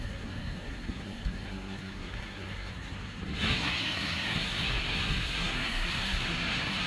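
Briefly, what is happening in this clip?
Gyroplane engine and pusher propeller running steadily in low flight, a constant drone with a steady hum, heard from the cockpit.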